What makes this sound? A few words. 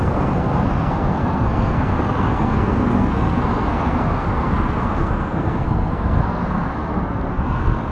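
traffic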